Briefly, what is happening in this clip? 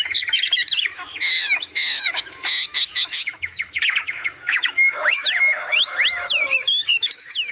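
Many aviary songbirds calling and singing at once: a dense, unbroken chorus of overlapping chirps, trills, whistles and squawks.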